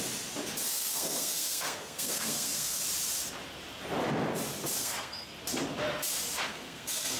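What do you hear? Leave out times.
Automatic 12-foot lumber stacker running: air hisses again and again from its pneumatic cylinders as they cycle, over the knocks and clatter of boards and chain conveyors.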